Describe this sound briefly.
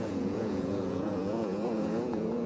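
Wingless sprint car engines racing on a dirt oval, their pitch rising and falling over and over as the cars go through the turns and down the straights.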